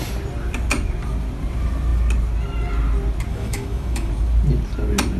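Scattered light clicks and taps, about eight at an uneven pace, over a faint low hum, as hands handle parts on top of an idle Zoje industrial lockstitch sewing machine.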